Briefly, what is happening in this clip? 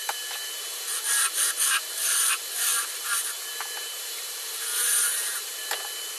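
Turning gouge cutting into a spinning figured walnut bowl blank on a wood lathe: a rough, hissing scrape as shavings peel off.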